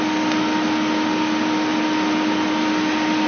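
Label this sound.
electric motor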